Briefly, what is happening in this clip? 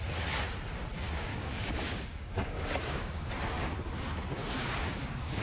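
A passenger ferry under way at speed: a steady low engine drone under water rushing and splashing along the hull.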